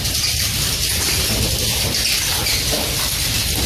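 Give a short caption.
A flock of edible-nest swiftlets giving a continuous, high-pitched twittering of dense clicking chirps.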